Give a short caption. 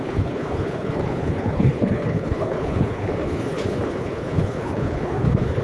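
Steady rumbling background noise with faint, irregular low knocks and no clear speech.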